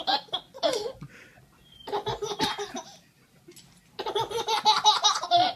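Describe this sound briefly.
A baby laughing hard in four bursts, with short pauses between them.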